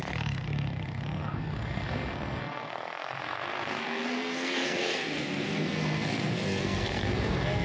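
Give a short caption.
Motocross dirt bike engines revving hard as bikes go by on the track.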